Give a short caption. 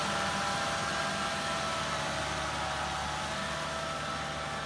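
Small farm tractor's diesel engine running steadily under load, with a wavering whine over the engine note.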